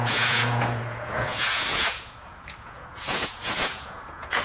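Compressed-air blow gun clearing chips off a freshly turned part on the lathe, in several short hissing blasts. The lathe's steady motor hum stops a little over a second in, and there is a sharp click near the end.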